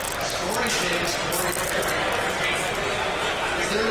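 Background murmur of a crowded convention hall, with soft rustles and ticks of trading cards and foil pack wrappers being handled on a table.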